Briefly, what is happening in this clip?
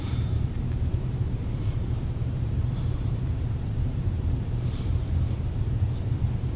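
Steady low background rumble, with only faint, scattered sounds above it.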